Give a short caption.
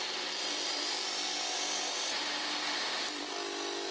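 Homemade disc sander, a 1.6 hp electric lawn mower motor driving a plywood sanding disc, running steadily at full speed. Pine workpieces are pressed against the spinning disc and sanded, adding a sanding hiss over the motor's whine.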